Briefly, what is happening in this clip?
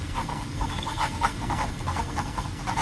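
A pen writing on paper, heard faintly.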